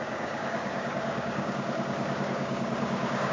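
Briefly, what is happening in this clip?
Scania 144L 460's 14-litre V8 diesel engine pulling a loaded container trailer at low speed on a rough gravel track.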